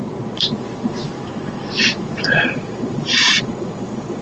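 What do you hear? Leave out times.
A few soft breaths and small clicks.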